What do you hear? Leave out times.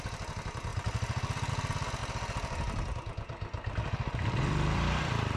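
Royal Enfield Classic 350 single-cylinder engine running steadily.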